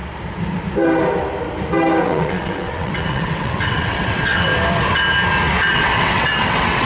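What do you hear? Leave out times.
Norfolk Southern diesel-hauled double-stack intermodal freight train approaching, its rumble growing.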